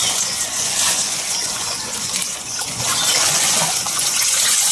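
Water pouring and splashing back into a shallow tank from a metal tray of snakehead fingerlings as it is scooped and lifted, getting louder over the last couple of seconds.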